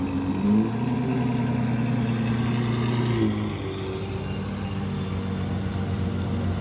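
Performance car engine running at a low, steady speed, its pitch stepping slightly a couple of times, then revved sharply upward near the end.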